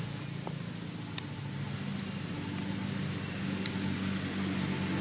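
A steady, low mechanical hum, like a distant engine running, with a few faint clicks.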